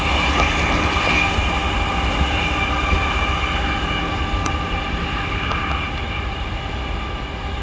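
Freight train of ethanol tank cars rumbling along the rails, with a steady high whine over a low rumble, fading gradually.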